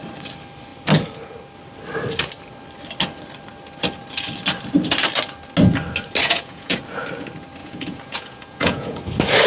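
Aircraft circuit breakers on an Airbus A320 overhead panel being pushed back in one at a time, each closing with a sharp click. About half a dozen clicks come at irregular intervals, with light handling of the plastic safety clips between them.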